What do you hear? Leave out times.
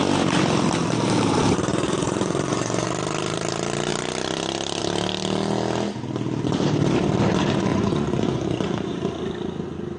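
Doodlebug mini bike's small single-cylinder engine running and revving as it is ridden, its pitch rising and falling with speed, with several swells and dips in loudness.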